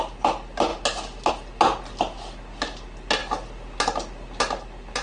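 A metal spoon clinking against a ceramic bowl as it tosses and mixes seasoned glass noodles: a quick, uneven run of light clinks, about three a second, louder in the first two seconds.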